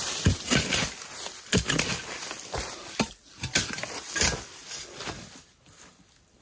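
A hoe chopping into dry, root-filled soil in a series of sharp strikes, with loose dirt pattering down between them. The strikes thin out and stop about two thirds of the way through.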